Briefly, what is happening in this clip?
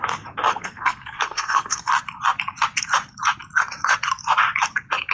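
A person biting and chewing a block of ice coated in matcha powder.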